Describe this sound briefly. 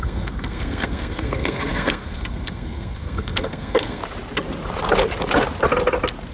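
Bramble stems and leaves rustling and scraping against a wheelchair trike as it squeezes through an overgrown wooden gate, with scattered sharp clicks and snaps. The rustling comes in short bouts.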